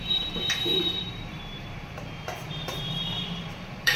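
Forks clinking and scraping against stainless-steel plates, with a few sharp knocks that each leave a brief high metallic ring; the loudest knock comes near the end.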